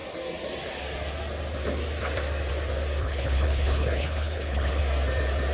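Komatsu PC500LC excavator's diesel engine working under load, a steady low drone that grows heavier about a second in as the machine lifts and swings a full bucket of soil.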